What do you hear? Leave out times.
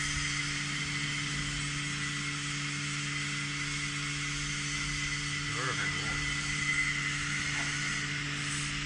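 Vacuum dual planetary mixer's machinery running steadily under vacuum: a low hum with a faint wavering high whine and hiss.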